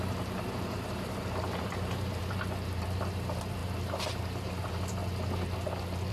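Pot of beef and water boiling on a stove: faint bubbling with scattered small pops over a steady low hum.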